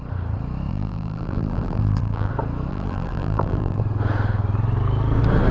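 Motorcycle engine running at low revs, its pitch rising and falling with the throttle over rough rock, growing louder toward the end, with a few sharp clicks of stones.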